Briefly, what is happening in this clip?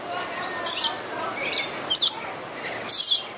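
Rainbow lorikeets calling.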